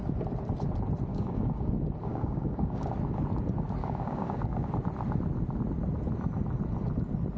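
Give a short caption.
Steady, loud wind rumble on the microphone of a camera moving along a city street, with road and traffic noise beneath it and a few faint clicks and rattles.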